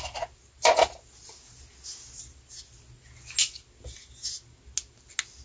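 Small plastic clicks from handling a Land Rover flip-key remote, with one sharp snap a little over halfway through as the key blade is folded shut and latches into the shell.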